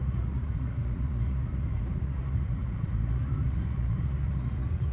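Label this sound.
car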